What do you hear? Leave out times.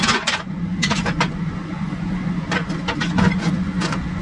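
Square steel bars and a steel pipe clinking, knocking and sliding as they are set down and positioned on a steel welding table, in several short clusters of sharp metallic taps over a steady low hum.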